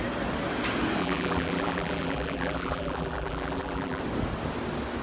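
Sandstorm wind rushing and buffeting the microphone: a steady noise with a constant low, uneven rumble.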